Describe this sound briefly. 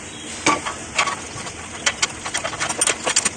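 Steel combination wrench clinking against the stabilizer-link nut on a front strut as the nut is undone.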